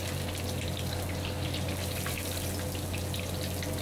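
Deep-frying oil in a wok bubbling and sizzling around pieces of marinated chicken, with many small pops over a steady low hum.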